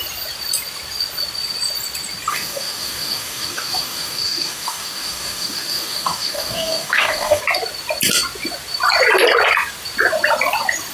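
Shallow stream water faintly splashing and gurgling, with a louder swell of splashing about three-quarters of the way through. A steady high-pitched tone runs underneath, and there is a single sharp click a little after the middle.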